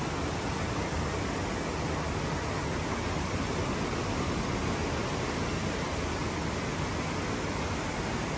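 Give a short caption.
Churning wake of a cruise ship behind the stern.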